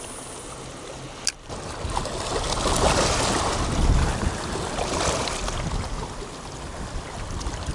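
Wind buffeting the microphone, with small waves lapping against a rocky, muddy shore: a steady rushing that swells and rumbles a few times.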